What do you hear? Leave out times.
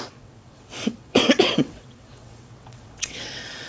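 A woman coughing a few times and clearing her throat, with audible breaths drawn in between.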